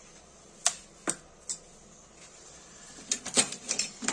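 Sharp clicks and taps of small metal hand tools, tweezers and needle-nose pliers, working on tiny lighter parts: three single clicks in the first two seconds, then a quick run of clicks a little after three seconds in.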